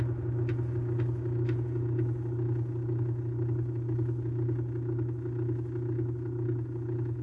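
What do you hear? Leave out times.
Low, steady humming drone from the strings of a grand piano played from inside, with faint, scattered clicks now and then.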